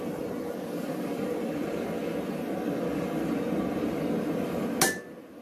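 Hand hammer working a forged steel J-hook on the anvil over a steady hum, with one sharp strike about five seconds in.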